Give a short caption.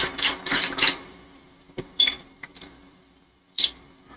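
A person sipping coffee from a small cup: a few soft slurps and mouth noises, with a couple of brief sharp clicks in between.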